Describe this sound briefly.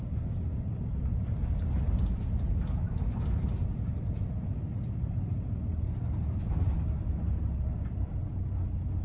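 Interior ride sound of an Isuzu U-LV diesel city bus with a Fuji Heavy Industries 7E body while driving: a steady low engine rumble with road noise.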